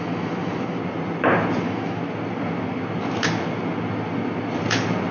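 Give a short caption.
Scissors snipping woollen yarn while trimming a pompom.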